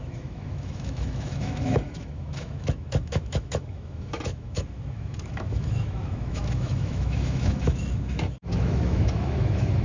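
Cleaver chopping food on a cutting board: a run of quick knocks, roughly three or four a second, from about one and a half seconds in until about four and a half seconds in, over a steady low background noise. Near the end the knocks stop and the low noise grows louder and steadier.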